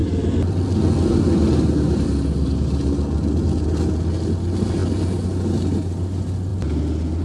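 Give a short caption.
Prinoth Raptor 800 tracked forestry mulcher, a 630 hp machine, working under load as its rotor head shreds orchard trees: a heavy, steady engine drone under dense grinding.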